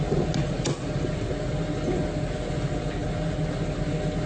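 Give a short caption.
A steady low machine hum.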